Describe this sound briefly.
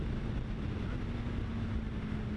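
Kawasaki Z900's inline-four engine running at steady throttle on a climb.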